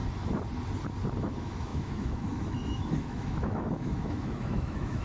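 Train running along the track, heard from an open window: a steady rush of wheel-on-rail noise with wind buffeting, and a few faint clacks.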